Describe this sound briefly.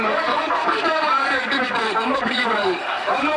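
A man's voice talking without a break.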